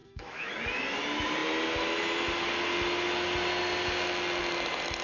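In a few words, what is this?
table saw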